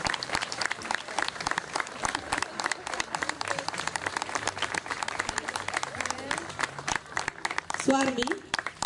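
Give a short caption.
Crowd applauding, many hands clapping.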